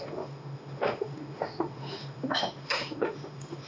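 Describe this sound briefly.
Close-up chewing and mouth smacking while eating pork curry and rice.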